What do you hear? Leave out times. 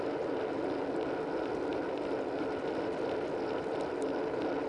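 Steady rushing of wind and tyre noise picked up by a camera mounted low on a bicycle while riding along a road.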